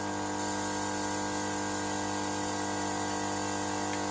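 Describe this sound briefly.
Steady electrical hum with an airy hiss from a running hot-air rework station's air pump, unchanging throughout.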